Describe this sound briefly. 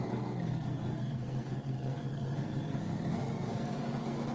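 Diesel pulling truck's engine running at the line.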